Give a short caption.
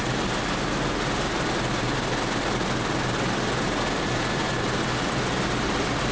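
Helicopter heard from inside the cabin in flight: steady rotor and engine noise, with a faint high steady whine on top.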